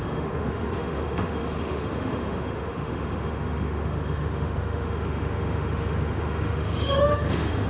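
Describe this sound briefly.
Interior of a Mercedes-Benz OH1621LE city bus on the move: steady drone of the diesel engine and road rumble.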